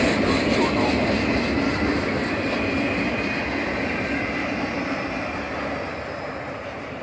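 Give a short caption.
Cars of an intermodal freight train, double-stack container cars and trailer flats, rolling past at speed: a steady rumble of steel wheels on rail with clattering over the joints.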